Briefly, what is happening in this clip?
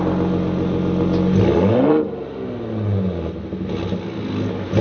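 Gen 3 Ford Raptor's 3.5-litre twin-turbo EcoBoost V6 heard at its dual exhaust tips, idling.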